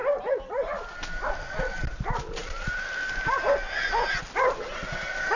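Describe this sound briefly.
Hog dogs barking over and over at a feral hog in the brush, and the hog squealing in several long, high cries.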